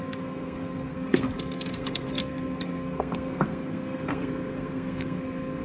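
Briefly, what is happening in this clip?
Steel balls of an excavator swing bearing clicking and clinking as they are fed one by one through the loading hole into the raceway, in several clusters of sharp metallic clicks.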